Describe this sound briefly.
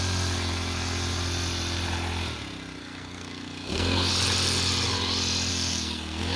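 Backpack petrol brush cutter with a nylon string head running steadily at cutting speed.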